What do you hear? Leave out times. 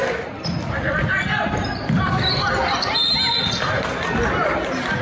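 Basketball dribbled on a hardwood gym floor, with repeated bounces under the indistinct voices of players and spectators in the gym.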